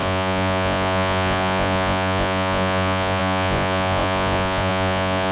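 Steady, even rushing hiss of a wall-mounted air conditioner running.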